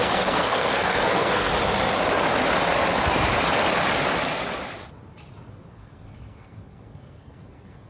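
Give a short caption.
Steady rush of water pouring from a giant tap fountain and splashing into its basin.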